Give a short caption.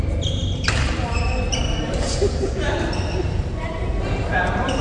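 Badminton rally.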